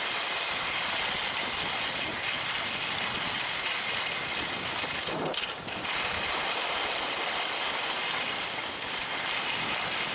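Telemark skis hissing and scraping over groomed snow during a descent, mixed with wind rushing over the helmet camera's microphone. The hiss is loud and steady, with a brief break about halfway through, as between turns.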